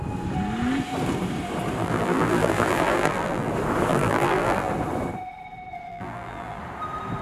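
Off-road pickup trucks, Ram 1500 RHOs among them, accelerating hard past on a dirt track: engine notes rising in pitch under a loud rush of tyres and flung dirt. The noise peaks as they go by and falls away abruptly about five seconds in.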